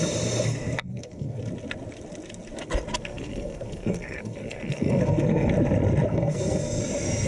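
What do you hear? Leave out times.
Underwater sound heard through a diver's camera.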